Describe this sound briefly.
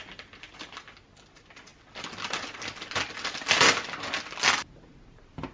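Plastic packet of flour tortillas crinkling and rustling as it is handled and opened.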